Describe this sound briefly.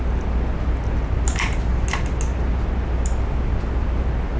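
Scattered clicks of a computer mouse and keyboard.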